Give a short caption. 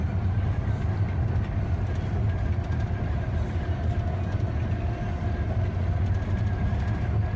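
Steady low rumble of tyres and engine heard inside a car's cabin while it drives at speed along a concrete bridge deck.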